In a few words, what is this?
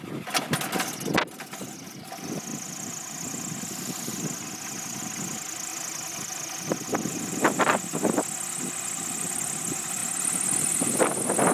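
aircraft engine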